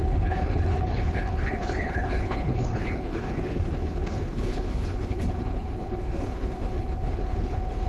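Interior running noise of a 58-reg single-deck bus on the move, heard from inside the passenger saloon: a steady low engine rumble with a steady whine over it.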